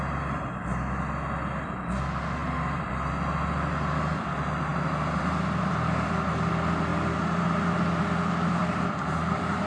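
Wheel loader's diesel engine running steadily as the machine works in a shallow river, with a steady rush of flowing water.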